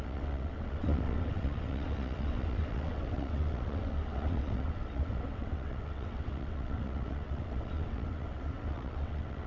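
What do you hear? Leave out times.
Running sound inside a Keikyu New 1000 series (Siemens-inverter set 1025F) train car at speed: a steady, loud low rumble of wheels and running gear, with faint steady tones above it.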